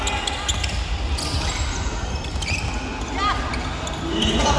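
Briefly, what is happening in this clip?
Futsal match play on an indoor wooden court: repeated ball kicks and thuds and players' footfalls.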